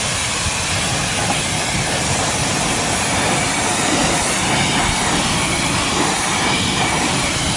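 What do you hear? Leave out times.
Water jet from the Eco Rinse machine's spray wand rinsing shampoo off a truck's alloy wheel and tire, a steady hiss of spray splashing on the rubber and metal.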